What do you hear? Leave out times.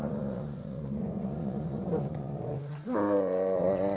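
Gray wolves in a dominance pin.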